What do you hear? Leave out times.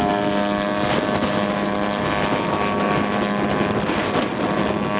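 Engine of a large radio-controlled model airplane (TVN's RC Super Hauler) running up to full throttle and holding a steady high-pitched drone through its takeoff and climb, with wind on the microphone.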